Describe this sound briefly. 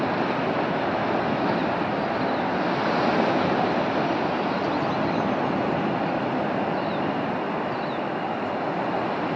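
Steady wash of ocean surf, slowly swelling and easing, with a few faint short high chirps over it.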